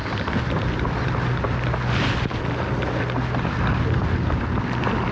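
Small boat motor running with a steady low hum, with wind noise on the microphone over it.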